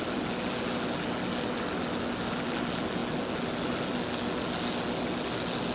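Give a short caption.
High-voltage current from a neon sign transformer arcing through baking-soda-soaked wood between two nails, sizzling and crackling steadily as it burns Lichtenberg figures into the board. There is a steady hum underneath.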